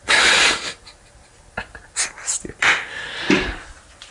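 A man's breathing with rustles, clicks and a sharp knock as he gets up from his chair, picked up close on a clip-on lapel microphone; a breathy exhale at the start and again near the end.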